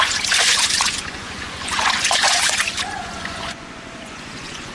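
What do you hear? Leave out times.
Rice being washed by hand in a metal basin of water.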